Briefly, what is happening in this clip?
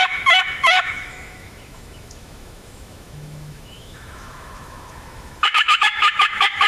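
Wild turkey gobbler gobbling, loud and close.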